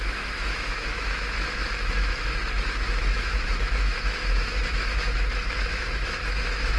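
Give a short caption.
Wind buffeting a helmet-mounted action camera on a motorcycle riding at steady speed: a heavy, fluttering low rumble, with the steady drone of engine and road noise beneath.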